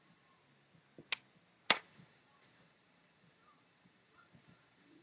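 Two sharp clicks about half a second apart near the middle, over a faint, quiet room background with a few smaller ticks.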